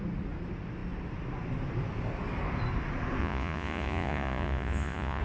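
City road traffic noise: a steady low rumble of passing cars and engines.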